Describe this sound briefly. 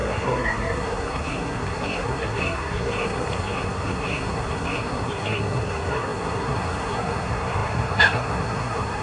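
Open-air ambience with a steady hiss.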